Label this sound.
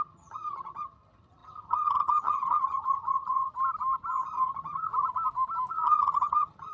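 zebra dove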